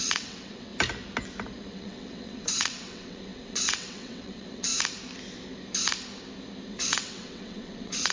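Cold welding machine firing spot welds along a seam: a short, sharp hissing arc pulse about once a second, each spot laid over the tail of the last, over a steady low hum.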